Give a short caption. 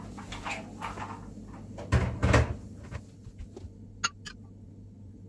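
Kitchen prep sounds over a steady low hum: scattered light clicks and short rustles or pours.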